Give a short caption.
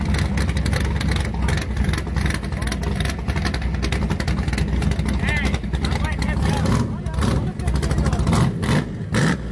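Street drag cars idling with a lumpy, choppy idle and short revs at the starting line.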